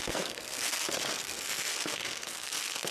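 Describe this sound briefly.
Daytime fireworks batteries firing a dense, rapid string of shots and bangs.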